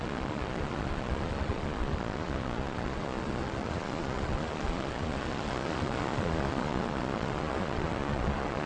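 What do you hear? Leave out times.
Sea surf washing steadily on the shore, with wind buffeting the microphone as a gusty rumble underneath.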